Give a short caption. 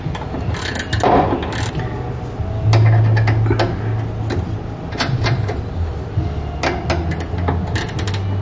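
Steel open-end wrenches clinking and ticking against the nuts on a car's parking brake cable adjuster rod as the nuts are tightened against each other (double-nutted). There are many small ticks and three louder clinks spread through.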